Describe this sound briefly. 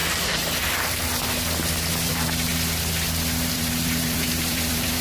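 Small waterfall: a thin stream of water falling down a mossy rock face and splashing steadily into a shallow pool, with a faint low hum underneath.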